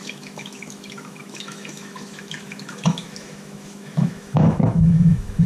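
Soy sauce dripping and trickling out of an upturned bottle into a measuring cup, a run of many small faint drips. About two and a half seconds in comes a knock, then near the end a cluster of louder thuds and clatter as the bottle is set down on the tiled counter and the cup is picked up.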